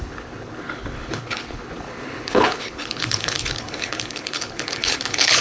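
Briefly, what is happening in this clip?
Wrapper of a trading card pack being torn open and crinkled by hand.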